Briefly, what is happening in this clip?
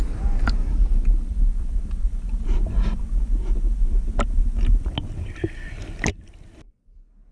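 Water sloshing and splashing against a waterproof action camera at the surface, with sharp clicks of droplets and ripples hitting the housing. After a short quiet dip the camera goes under, and the sound becomes a dense, muffled underwater rumble with bubbling from the diver's scuba exhaust.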